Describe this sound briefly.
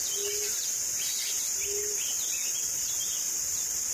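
Riverside forest ambience: a steady high insect drone throughout.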